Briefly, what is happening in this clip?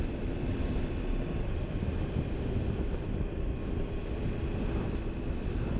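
Motorcycle engine running at a steady road speed, heard from on board, with heavy wind rumble on the microphone. The engine pitch drifts gently up and down as the throttle changes.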